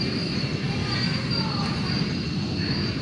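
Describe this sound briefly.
Night insect chorus: crickets keep up a steady high trill over an even, low background noise.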